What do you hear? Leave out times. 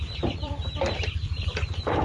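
A flock of ducklings peeping without pause in a dense, high chorus while they feed together from a pan, with a few sharp knocks.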